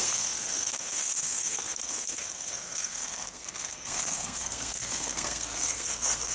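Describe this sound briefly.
Nylon tent flysheet rustling and flapping in irregular bursts as it is pulled over the tent and tugged into shape.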